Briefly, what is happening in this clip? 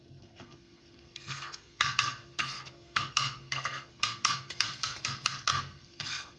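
Metal spatula scraping and clattering on a flat iron tawa griddle while stirring and chopping an egg-and-vegetable mixture.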